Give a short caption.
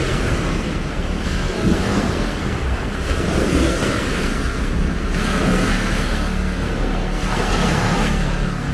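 Wind gusting over the microphone, with small waves lapping around the wharf.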